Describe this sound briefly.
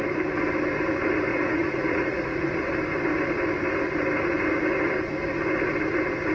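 Steady hiss and static from an Icom HF transceiver tuned to the 80-metre band, held to the narrow voice passband of a single-sideband receiver. It is band noise on an open frequency, with no station transmitting.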